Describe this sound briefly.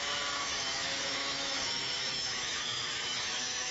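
A 4.5-inch angle grinder with a cutoff wheel cutting through a metal plate: a loud grinding hiss with a steady high whine.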